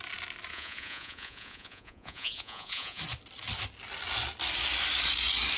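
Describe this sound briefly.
Clear protective plastic film being peeled off a glass PC case side panel.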